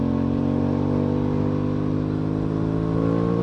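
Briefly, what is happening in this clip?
The Aprilia Tuono 660's parallel-twin engine pulls hard, heard from on the bike. Its pitch climbs under acceleration several times, and each climb is cut off by a sudden drop.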